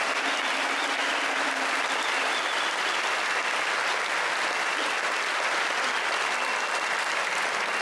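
Audience applauding with sustained clapping, which tails off near the end.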